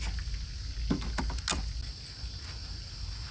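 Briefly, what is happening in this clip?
Bamboo strips clicking and snapping as a conical bamboo fish trap is woven by hand.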